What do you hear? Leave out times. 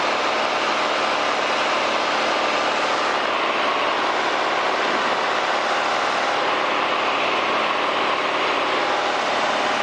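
Cessna 210D's six-cylinder engine and propeller running steadily, mixed with rushing airflow, heard inside the cabin in flight with the landing gear extended on the approach.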